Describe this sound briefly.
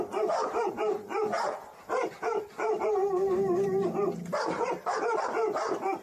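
Hunting dogs barking at wild boars in a pen during a boar-reaction test.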